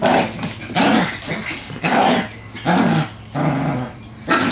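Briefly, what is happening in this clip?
A chihuahua growling and barking in short, irregular bursts while play-fighting with a cat.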